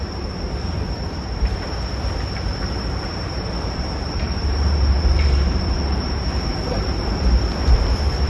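A steady, high-pitched single-note whine over a low room rumble, with a few soft thuds.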